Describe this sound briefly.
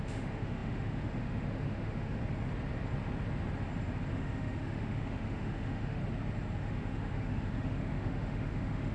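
Semi-truck's diesel engine running steadily at low revs, heard from inside the cab as the tractor backs slowly under a trailer to couple up.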